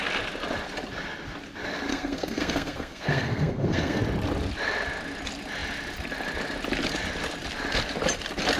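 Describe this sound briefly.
Mountain bike rolling over a leaf-covered dirt trail: the tyres rustle through dry leaves and the bike rattles and knocks over bumps and roots, with a steady run of small clicks and knocks throughout.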